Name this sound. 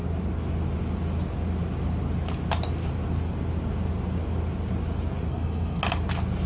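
handling clicks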